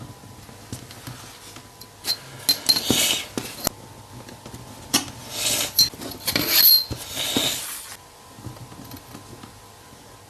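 A steel ruler handled and set down on leather pieces on a table: metal clinks and scrapes in two bursts, the loudest clink about six and a half seconds in.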